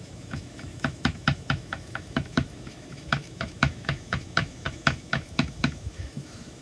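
Mixing stick clicking against the inside of a plastic pot of metallic colour paste as it is stirred: a run of light, irregular clicks, about three a second, starting about half a second in and stopping near the end.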